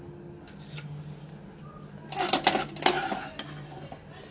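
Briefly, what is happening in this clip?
Metal spoon scraping and knocking against a pressure cooker pan while stirring thick jaggery jam. There are a few separate clatters.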